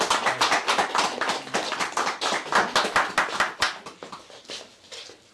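A small group of people clapping: a burst of applause that thins out and stops about four and a half seconds in.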